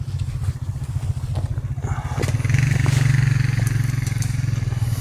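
Four-wheeler (ATV) engine running at low speed, getting louder a little under three seconds in as the throttle opens.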